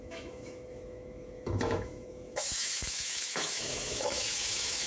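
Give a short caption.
A faint steady hum.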